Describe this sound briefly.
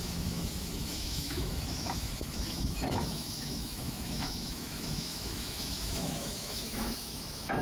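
Steam hissing steadily from the standing saddle-tank steam locomotive Brookes No. 1, with several short knocks.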